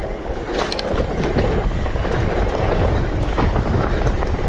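Electric mountain bike ridden over a dirt trail: wind rumbling on the microphone and tyres running over the ground, with scattered knocks and rattles from the bike.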